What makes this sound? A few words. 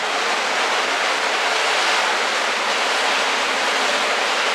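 wind and sea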